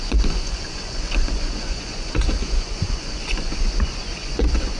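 Kayak paddle strokes, the blades of a double-bladed paddle dipping into the river in an even rhythm, with the strongest strokes about two seconds apart and fainter ones between. The sound is muffled by the GoPro's waterproof case.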